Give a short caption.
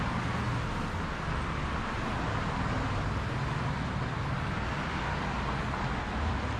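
Steady city street traffic: motor vehicles running and passing.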